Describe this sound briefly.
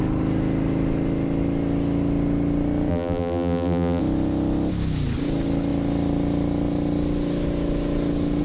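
Motorcycle engine pulling away and shifting up through the gears: the pitch climbs.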